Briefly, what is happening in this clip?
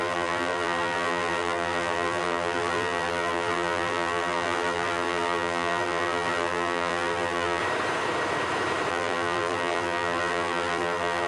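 Red JR Freight DF200 diesel-electric locomotive idling at a standstill: a steady, loud engine and cooling-fan drone with a thin, steady high whine over it.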